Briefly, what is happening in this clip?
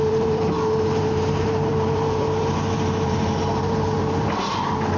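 Amphibious excavator's diesel engine running steadily under working load, with a steady whine held over it, heard from the operator's cab.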